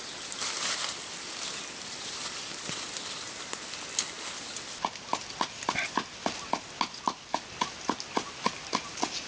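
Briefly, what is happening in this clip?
A knife chopping quickly against a hard surface.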